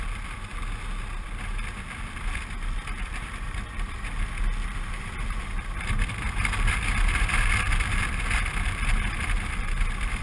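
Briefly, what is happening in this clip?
Suzuki V-Strom 650's V-twin engine running at road speed, mixed with wind rush on the microphone.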